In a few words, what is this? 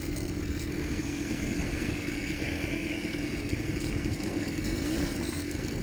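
ATV engine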